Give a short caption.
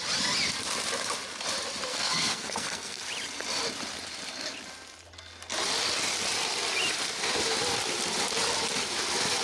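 Large electric RC trail truck, sensored brushless direct drive, crawling over stones and sticks: tyres crunching and scrabbling on gravel with motor and drivetrain noise, loud and uneven, changing abruptly a few times.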